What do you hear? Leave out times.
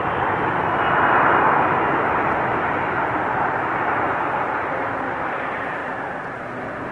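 Boeing 777F's GE90 jet engines roaring through the landing rollout, most likely in reverse thrust just after touchdown.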